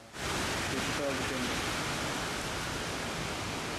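Heavy rain pouring down on a wet street with wind: a steady, loud hiss that comes in about half a second in.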